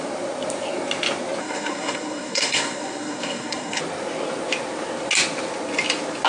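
Plastic LEGO pieces clicking as a model is handled and worked with the fingers: a few sharp clicks, the loudest near the end, with lighter ticks between.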